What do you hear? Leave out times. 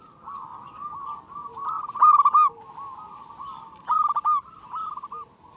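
Local perkutut (zebra dove) cooing repeatedly and freely.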